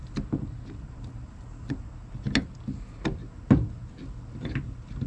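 Irregular metal clicks and knocks as an old LS engine oil pump is worked apart by hand, its cover and gears clinking against the pump body; one sharper knock comes about two-thirds of the way through.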